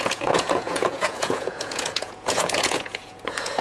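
Plastic anti-static bag around a graphics card crinkling and rustling as it is handled and lifted from its packaging, in irregular bursts of crackle that die down briefly near the end.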